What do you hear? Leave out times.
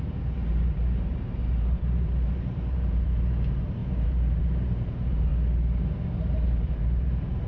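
Passenger ferry's engines running steadily inside the cabin.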